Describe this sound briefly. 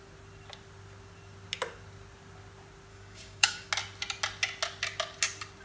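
A metal spoon stirring a glass of yeast-water and oil, clicking lightly against the glass: a few faint clicks early.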